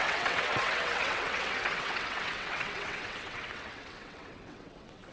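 Audience applauding, the applause dying away over about four seconds.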